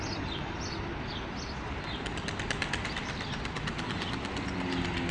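Small birds chirping, a string of short quickly falling calls, with a fast run of ticks from about one and a half to four seconds in. A steady low rumble of street ambience sits underneath.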